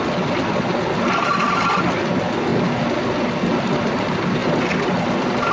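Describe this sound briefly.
Belt-driven metal lathe running and cutting a steel rod, the cutting noise swelling in several passes over the steady running of the machine.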